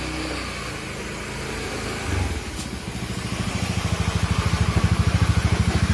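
A vehicle engine running nearby, with a rapid, even pulse, growing louder from about two and a half seconds in and then holding steady.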